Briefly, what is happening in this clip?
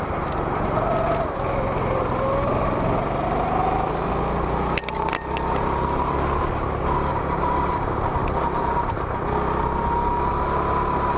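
A go-kart's small engine running hard, heard from the driver's seat.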